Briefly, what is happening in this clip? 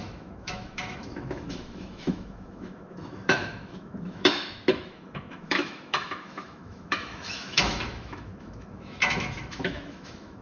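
Metal hand tools clanking and clicking at irregular intervals during car suspension and exhaust work, with a few sharper ringing knocks.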